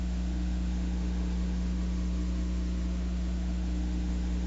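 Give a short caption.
Steady electrical mains hum with its overtones over a faint hiss, unchanging throughout, with no other sound.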